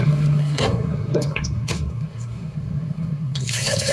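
Polyurethane thinner being poured from its can into a metal can, a stream of liquid splashing in from about three and a half seconds in. Before the pour there are a few light clicks.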